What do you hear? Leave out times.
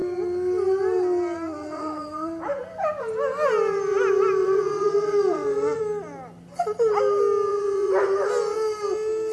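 A dog howling and whining in long, wavering cries, one after another with short breaks between them.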